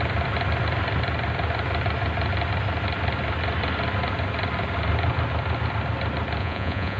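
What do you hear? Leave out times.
A vehicle's engine idling steadily up close, a constant low running sound that barely changes.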